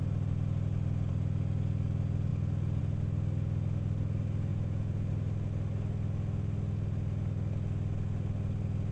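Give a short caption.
Harley-Davidson V-twin motorcycle engine running at a steady cruising speed, its pitch holding level throughout.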